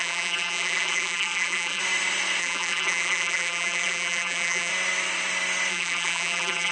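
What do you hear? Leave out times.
Angle grinder running at full speed as it grinds down a small metal clutch bush to loosen a tight bearing fit.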